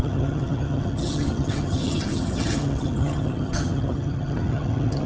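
Gas stove burner running under a stainless steel pan of milk being heated to the boil: a steady low rumble with a faint hiss and a few faint light crackles.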